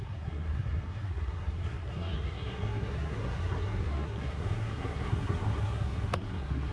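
Steady low rumble of street traffic noise, with a single sharp click about six seconds in.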